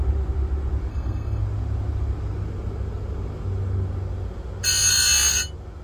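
Oregon bench chainsaw-chain grinder's motor running with a low hum. About four and a half seconds in, the spinning wheel is brought down onto a chain cutter for one short, loud grind of under a second, sharpening the tooth.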